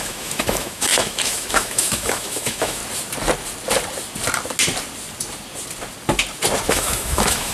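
A hiker's footsteps on a trail: irregular steps and sharp clicks, a few per second, the sharpest about a second in.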